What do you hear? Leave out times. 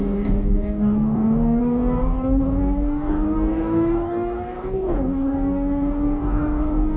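Porsche 981 Cayman's 2.7-litre flat-six, fitted with an IPD intake plenum and Soul Performance cat-back exhaust, heard from inside the cabin at track speed.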